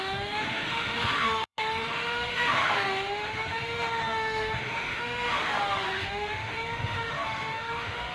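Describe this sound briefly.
Engine of the vehicle carrying the camera, running as it drives along a rough dirt road, its pitch rising and falling with the throttle.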